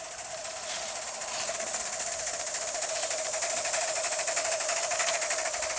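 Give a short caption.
O gauge live-steam model of an LNER Q6 0-8-0 hauling a goods train.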